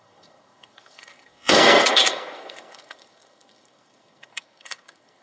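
A single shotgun shot about one and a half seconds in, its report dying away over about a second. Near the end, two light sharp clicks as the shotgun's action is worked to load a shell.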